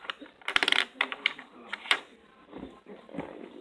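Plastic board-game pieces clicking and clattering against a hard tabletop as they are handled: a quick rattle of clicks about a second in, then a few single knocks.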